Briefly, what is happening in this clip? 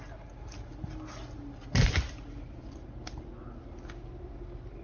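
Split firewood pieces knocking together as they are set onto a woodpile.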